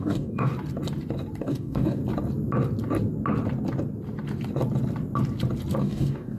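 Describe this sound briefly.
Stone pestle (tejolote) pounding and grinding chiles in a volcanic-stone molcajete: irregular knocks of stone on stone.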